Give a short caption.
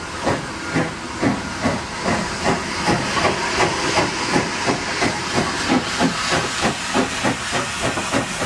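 GWR tank steam locomotive pulling away.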